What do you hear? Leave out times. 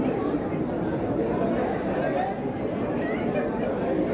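Several people talking at once: a steady babble of overlapping voices, with no other sound standing out.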